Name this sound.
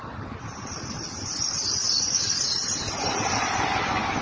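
car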